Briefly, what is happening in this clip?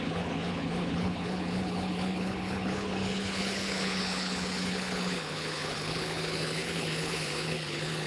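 John Deere pulling tractor's engine running hard under load as it drags a weight-transfer sled, with a thin high whistle above it that climbs slowly.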